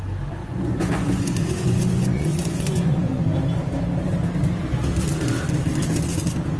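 Stick (arc) welding on a truck's rear axle housing: the electrode arc crackles and sizzles in spells, over a steady low machine hum that sets in about half a second in.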